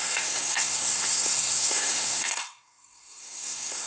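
Small metallic clicks of an SKB Ithaca 900 shotgun's bolt and shell carrier being worked by hand, over steady hiss, with two sharper clicks about two and a half seconds in; right after them the sound cuts out abruptly and fades back in.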